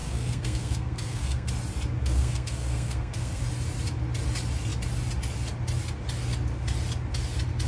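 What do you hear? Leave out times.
Aerosol spray can of enamel primer hissing in long passes, broken by many brief pauses where the nozzle is let go, with a steady low hum underneath.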